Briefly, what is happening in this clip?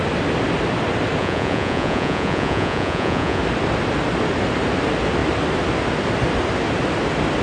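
River water spilling over a long, low weir: a steady, even noise that does not change.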